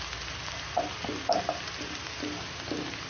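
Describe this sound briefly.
Chopped onion sizzling steadily in hot oil in a nonstick pan. A slotted spatula scrapes and knocks against the pan now and then as it is stirred.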